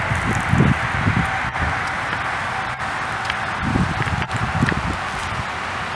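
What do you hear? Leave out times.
Woodland outdoor ambience.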